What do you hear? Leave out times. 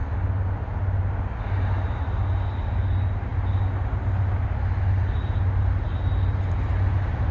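Diesel freight locomotive rumbling with a low, regular engine throb as it approaches, growing steadily louder.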